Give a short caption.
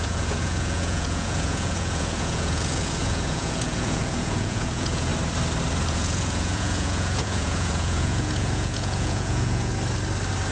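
Engine of an off-road vehicle running steadily as it drives along a dirt trail, heard from aboard, its low drone easing off for a while in the latter half.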